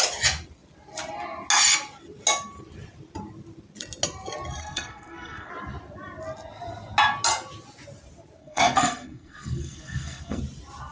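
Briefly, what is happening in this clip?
Dishes and cutlery clinking and knocking on and off, with a few sharp knocks standing out.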